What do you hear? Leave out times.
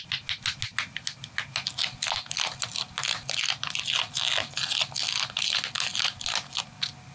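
Plastic building bricks (Lego-compatible knockoff pieces) being clicked and pressed together by hand: a fast run of sharp clicks and snaps, broken by two short pauses.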